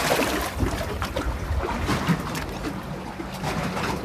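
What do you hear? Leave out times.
Small waves lapping and slapping against the hull of a moored motorboat and the dock, with irregular sharper splashes.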